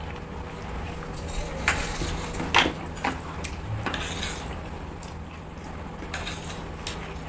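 Steel spoons clinking and scraping faintly against stainless steel plates during a meal: a handful of short, scattered clicks.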